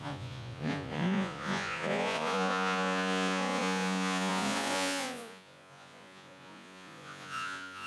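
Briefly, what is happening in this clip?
Rally cars driven hard past one after another: engines revving high and changing gear, pitch rising and falling as each one passes, with tyres skidding on loose gravel.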